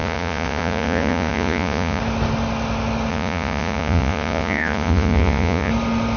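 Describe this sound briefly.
Rear-loader garbage truck's diesel engine idling with a steady hum.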